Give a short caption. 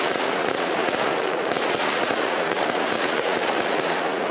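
Aerial fireworks display: a dense, unbroken barrage of shell bursts with rapid crackling and popping at a steady, loud level.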